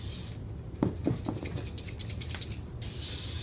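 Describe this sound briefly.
Aerosol cooking spray hissing into a metal cake pan to grease it, in two long bursts.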